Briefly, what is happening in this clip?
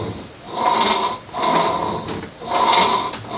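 A longbow being pulled down and let back up again and again on a tillering rig.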